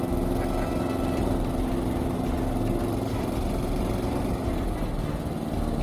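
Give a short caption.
Walk-behind petrol lawn mower engine running steadily as the mower is pushed over the lawn.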